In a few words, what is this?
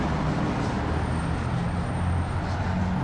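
subway train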